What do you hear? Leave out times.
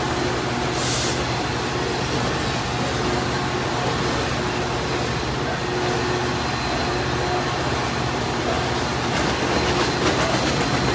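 BNSF intermodal freight train rolling past on the next track, a continuous loud rumble of steel wheels on rail, over the steady hum of a Metra diesel locomotive idling at the platform.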